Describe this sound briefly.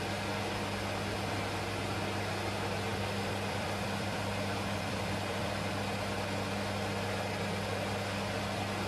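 Numatic Henry vacuum cleaner running steadily: an even rushing whir with a low hum underneath.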